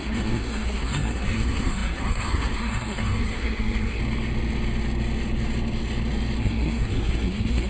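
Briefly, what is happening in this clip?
Battery-powered Tomy Plarail Thomas toy train running steadily on plastic track: a continuous gearbox whirr with wheels rattling over the track joints.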